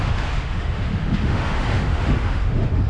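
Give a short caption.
Wind buffeting the microphone in a heavy low rumble, over the hiss of water rushing past a sailboat's hull as it sails in about 20 knots of wind.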